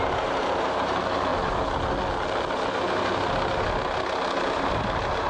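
Helicopter hovering close overhead during a hoist lift: its rotor and turbine running loud and steady, with a low rumble beneath a hum of even tones.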